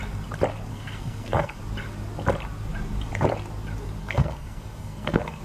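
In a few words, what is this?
swallowing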